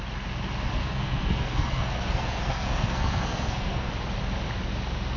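Quintrex Escape aluminium boat underway: a steady outboard motor running low, with water rushing along the hull and wind on the microphone.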